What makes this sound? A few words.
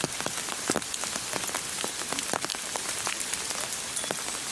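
rain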